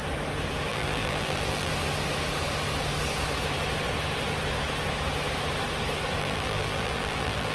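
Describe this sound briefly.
Water rushing over a horseshoe weir in a steady roar, with a boat's engine running in a steady low hum underneath.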